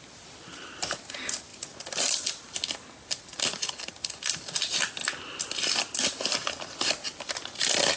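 Panini Prizm football cello pack being torn open by hand: sharp crackles and crinkling of the plastic wrapper, starting about half a second in, densest near the end.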